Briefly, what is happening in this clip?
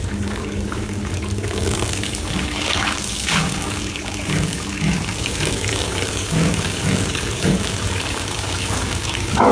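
A stream of water pouring and splashing over a metal cone pig feeder set in a tyre, as it is washed.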